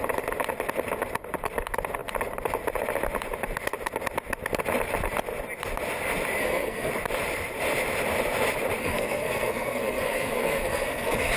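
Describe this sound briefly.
Wind rushing and buffeting over the camera microphone on a road bike.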